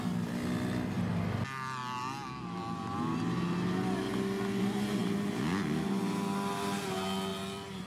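Small youth ATV engines revving as the quads race past, the engine note rising and falling with the throttle. The sound changes abruptly about one and a half seconds in.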